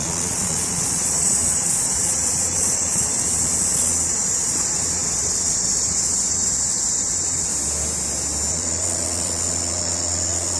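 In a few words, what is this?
insects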